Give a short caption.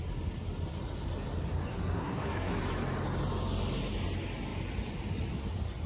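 A bus driving past.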